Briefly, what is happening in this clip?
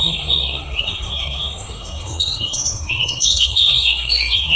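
Green woodpecker nestlings begging from the nest hole while being fed.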